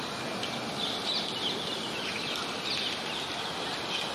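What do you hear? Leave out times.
Steady background noise of a city park with scattered high chirps of small birds.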